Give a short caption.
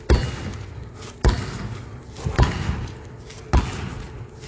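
A basketball dribbled on a hardwood court at a slow, even pace.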